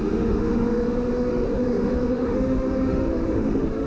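Kawasaki ZX25R's 250 cc inline-four running at steady riding revs, its note rising slightly and then easing off, under a heavy low rush of wind noise.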